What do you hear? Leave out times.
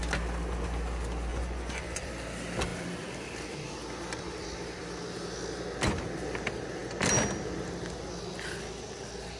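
Knocks and clicks from the camper's entry door and handling while stepping outside: a few sharp knocks.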